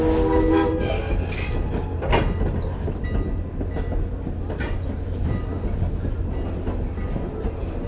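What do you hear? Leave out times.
A steam locomotive's chime whistle sounds long, loud blasts.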